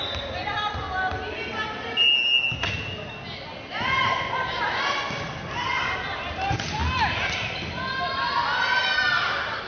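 A volleyball rally in a gym: girls' shouts and calls echoing around the hall, thuds of the ball being hit, and two short whistle blasts, one just after the start and one about two seconds in.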